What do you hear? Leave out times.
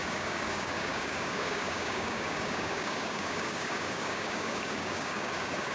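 Shallow mountain stream running over rocks, a steady, even rush of water.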